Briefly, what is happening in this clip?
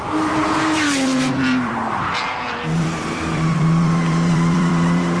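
BMW 1 Series M Coupé's twin-turbo 3.0-litre straight-six, breathing through an Akrapovič Evolution exhaust and downpipes, driven hard on a track.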